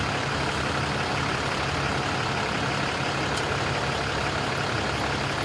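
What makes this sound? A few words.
fire engine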